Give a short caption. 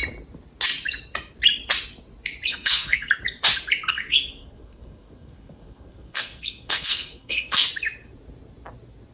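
Pet budgerigars chirping and chattering in quick runs of short, high chirps.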